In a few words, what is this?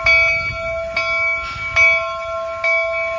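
locomotive bell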